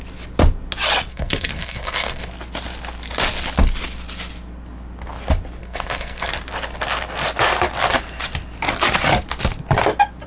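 Plastic wrap being torn off a sealed trading-card box, crackling and crinkling, with a few light knocks on the cardboard. In the second half the wrapped card packs crinkle and tap as they are lifted out of the box and laid down.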